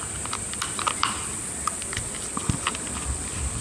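Small clicks and ticks of a screwdriver working the screw that fixes a jet pump's coupling to its impeller shaft, with the plastic pump parts handled. Three sharper clicks come in the first second and a half, then a few fainter ticks.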